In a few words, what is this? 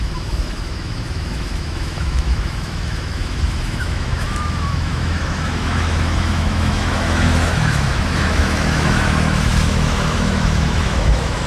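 vehicle engine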